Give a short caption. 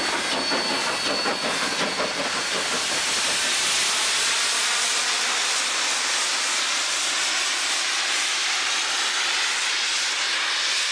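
Narrow-gauge steam locomotive 488, a K-36 Mikado, working past close by: rhythmic exhaust chuffs over a heavy, steady steam hiss and the rumble of its wheels on the rails.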